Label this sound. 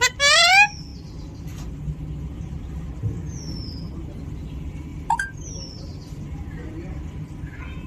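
parrot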